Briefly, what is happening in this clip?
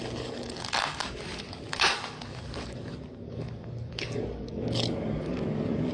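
Clear packing tape being pulled off the roll in several short, sharp rips while a plastic-wrapped parcel is taped up, with plastic crinkling in between.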